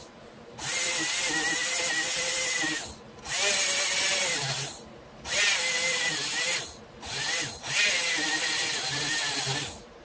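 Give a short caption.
Small rotary tool spinning a wire wheel brush against a small screw, scrubbing it clean.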